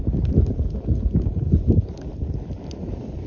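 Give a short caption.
Wood campfire crackling.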